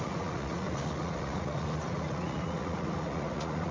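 Scania K400 coach's diesel engine idling steadily, with an even low pitch.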